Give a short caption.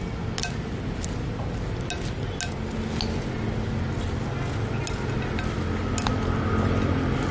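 Chopsticks tossing shredded vegetables and noodles in a glass bowl, with about six sharp clinks of the chopsticks against the glass.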